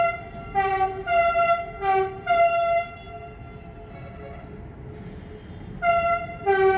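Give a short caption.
Metro train horn sounded again and again: groups of quick short toots that alternate between two close pitches.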